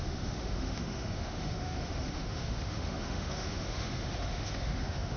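Steady rainy street noise: rain hiss over a constant low rumble.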